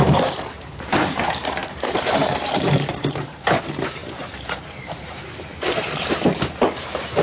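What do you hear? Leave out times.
Items clattering and rustling on a wooden table as they are set down and moved about by hand, in several separate bursts.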